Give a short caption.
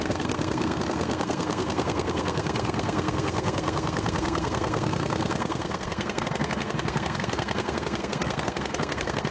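Orsi Argo hot bulb tractor's single-cylinder two-stroke engine working hard under plough load, its exhaust popping in a rapid, steady beat.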